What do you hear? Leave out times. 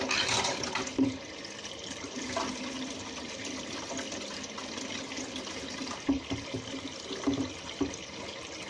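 Kitchen tap running steadily into the sink while dishes are washed, with occasional sharp knocks and clinks of crockery.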